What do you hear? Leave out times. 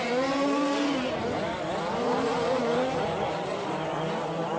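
Several radio-controlled short course trucks racing, their motors rising and falling in pitch over and over as they accelerate and brake around the track, overlapping one another.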